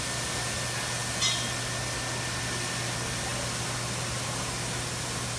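Steady low mechanical hum with an even hiss over it, and one brief click about a second in.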